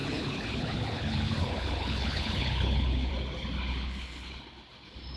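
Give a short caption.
Mercedes-Benz O530 Citaro facelift city bus driving in the street.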